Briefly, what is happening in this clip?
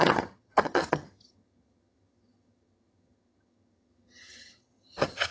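Plastic toploader card holders handled on a cloth-covered table.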